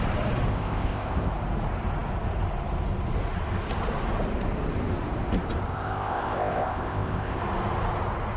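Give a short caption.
Wind rushing over an action camera's microphone on a moving bicycle, with road traffic passing alongside, the noise of passing cars swelling and fading several times.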